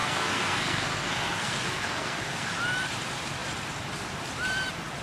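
A baby macaque gives two short rising squeaks about two seconds apart, the second one louder, over a steady outdoor hiss.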